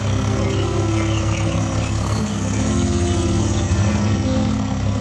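Vehicle engine running steadily at a low, even level.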